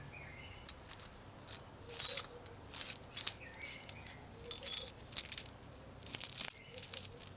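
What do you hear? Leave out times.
Scattered metal clicks and clinks as a drill chuck is tightened with a chuck key around a rod.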